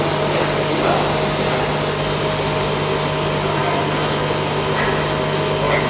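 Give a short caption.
CO2 laser cutting machine running while it cuts clear acrylic sheet.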